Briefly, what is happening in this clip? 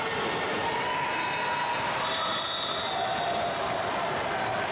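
Basketball being dribbled on a court over a steady background of many voices.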